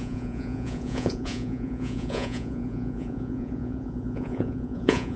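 Flour being scooped with a cup and tipped into a bowl of bread dough: soft scraping and a few light knocks, the two sharpest about five seconds in, over a steady low hum.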